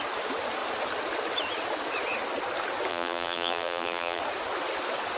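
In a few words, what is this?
birds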